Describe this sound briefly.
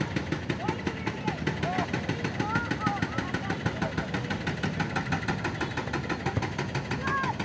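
Children's voices and calls across an outdoor football practice, over a steady, rapidly pulsing engine-like running that carries on throughout.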